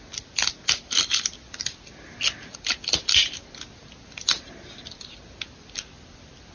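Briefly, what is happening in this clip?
Steel lock pick clicking and scraping against the pins inside a four-pin Master 141D padlock, held under tension by a bottom-of-the-keyway wrench.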